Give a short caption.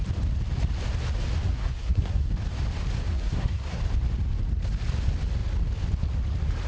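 Wind buffeting the microphone in a steady low rumble, over choppy lake water washing in the shallows.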